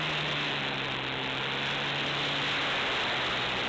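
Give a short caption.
Model airplane motor and propeller heard from on board.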